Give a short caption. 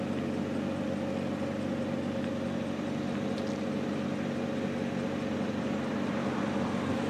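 A diesel engine running steadily at an even speed, giving a low droning hum, with a few faint clicks over it.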